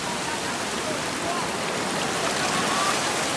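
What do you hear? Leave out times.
Steady rush of water flowing in a mountain stream.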